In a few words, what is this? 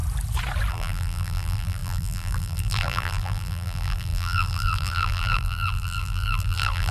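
water lapping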